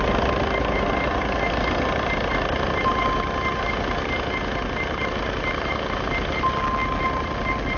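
Helicopter in flight: a steady rotor and engine noise, with a faint high-pitched tone pulsing about four times a second.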